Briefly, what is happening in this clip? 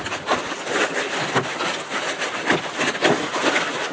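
Nylon MOLLE pouch straps and rucksack fabric being handled and pulled through the webbing: irregular rustling and scraping of nylon, with scattered sharp clicks.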